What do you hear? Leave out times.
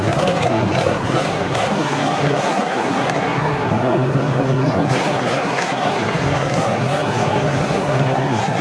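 Demolition derby car engines running loudly and steadily as the cars push against each other.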